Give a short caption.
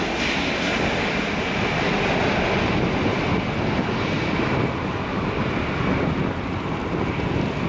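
Airbus A321-211's CFM56-5B turbofan engines at takeoff thrust as the airliner lifts off and climbs away.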